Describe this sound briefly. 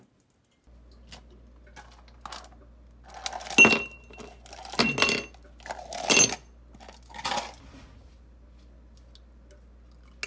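Ice cubes dropped into drinking glasses, a run of clinks and knocks with a ringing glassy note.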